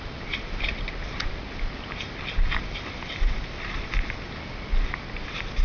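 Footsteps through dry undergrowth, a dull thump about once a second, with rustling and small clicks of branches and gear brushing past.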